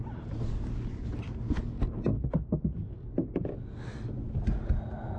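Scattered knocks and taps of handling and moving about on a carpeted bass-boat deck, a few quick ones bunched about halfway through.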